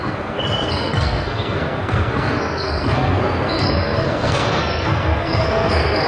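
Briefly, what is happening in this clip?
Indoor basketball game sounds echoing in a large gym: a ball bouncing on the hardwood court, sneakers squeaking in short high chirps, and voices of players and spectators.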